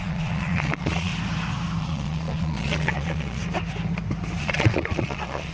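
Steady low rumble of wind on the microphone, with small squeaks and rubbing from a latex balloon being knotted and twisted by hand, a few of them about a second in, around three seconds and near the end.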